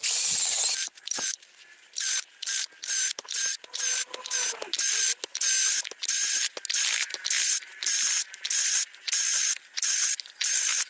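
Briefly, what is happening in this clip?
Cordless drill spinning a homemade earth auger, a 125 mm diamond grinding wheel on a 12 mm steel bar, through soil in repeated short bursts.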